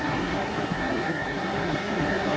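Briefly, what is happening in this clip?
Sound Transit Link light rail train running along the platform of an underground station: a steady rumble with a steady high-pitched tone over it, echoing in the tunnel.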